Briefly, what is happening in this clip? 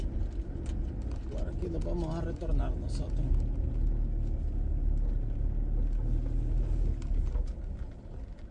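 Low cabin rumble of a car's engine and tyres as it drives slowly over a rough dirt road, with faint voice sounds now and then.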